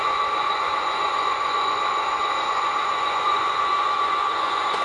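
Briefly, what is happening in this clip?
Electric drive motors and gearboxes of an RC tracked dumper whining steadily as it crawls up a trailer ramp, with a few light clicks.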